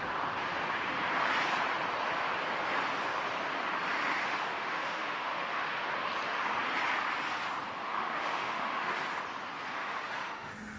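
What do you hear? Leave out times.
Airliner engines during landings in strong crosswind, a loud steady rush with wind buffeting the microphone.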